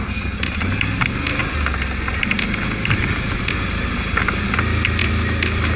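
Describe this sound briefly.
Quad bike (ATV) engine running at low revs on a rough forest trail, its pitch rising and falling with the throttle. Frequent sharp clicks and knocks run through it.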